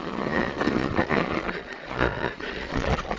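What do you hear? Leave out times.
Mountain bike ridden over wet roots and mud: irregular rattling and knocking from the bike, chain and tyres.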